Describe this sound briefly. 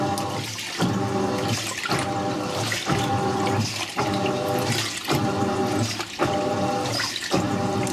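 Haier top-load washer agitating a towel load in its wash cycle.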